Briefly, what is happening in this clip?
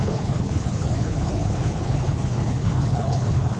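Steady low rumble of outdoor background noise, with no distinct animal calls.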